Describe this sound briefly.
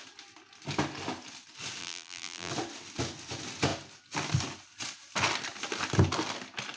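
Plastic bags of frozen food crinkling and knocking together as they are handled and pushed into a freezer drawer, an irregular run of crackles and knocks.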